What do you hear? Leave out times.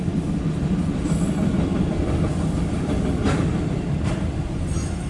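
Loaded autorack freight cars of a CSX train rolling past: a steady rumble of steel wheels on rail, broken by frequent irregular clicks and knocks as the wheels cross the rail joints.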